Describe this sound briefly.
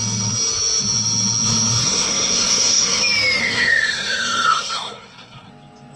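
Small vertical CNC milling machine cutting aluminium with mist coolant, its spindle giving a steady high whine.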